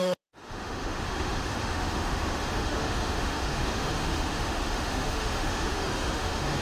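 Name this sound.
siren, spillway water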